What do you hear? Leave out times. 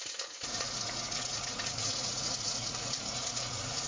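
Quince quarters, potatoes and pork belly sizzling as they brown in fat in a stainless steel pot, a steady frying hiss.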